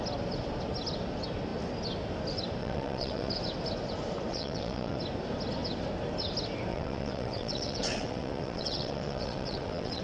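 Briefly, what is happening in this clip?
Steady murmur of a large crowd.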